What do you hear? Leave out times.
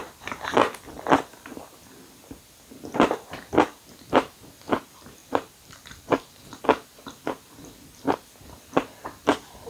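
A person chewing a crunchy piece of cake close to the microphone.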